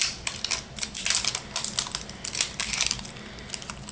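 Thin plastic packaging being picked at and peeled off by hand, crinkling and crackling in quick, irregular bursts.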